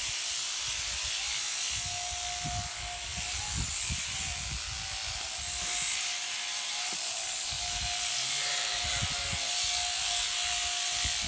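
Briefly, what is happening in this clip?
Electric sheep shears from overhead hanging shearing machines running steadily as two sheep are shorn, a constant hum with a buzzing hiss.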